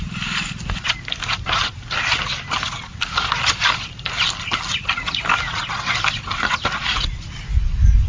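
Hand squishing and mixing wet spice paste in a steel plate: a dense run of wet squelches and small scrapes that stops about six and a half seconds in. A low rumble follows near the end.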